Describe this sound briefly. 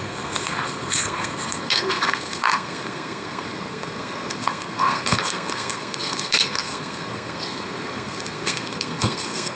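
Hand-stitching leather with two needles: scattered small clicks and short rasps as the needles and thread are pushed and drawn through a leather loop wrapped around a metal buckle ring.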